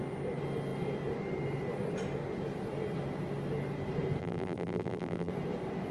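Steady hum of heavy machinery running, a low drone under a faint high whine, with one light click about two seconds in.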